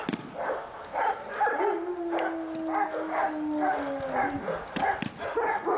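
A young female Czechoslovakian Wolfdog barking repeatedly, about two or three barks a second, in defensive aggression at a provoking stranger. One long drawn-out note runs through the middle, and a few sharp cracks sound among the barks.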